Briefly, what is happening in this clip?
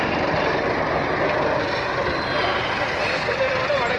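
Farm tractor's diesel engine running steadily as it works a rear-mounted scraper box that pushes loose wheat straw up a heap.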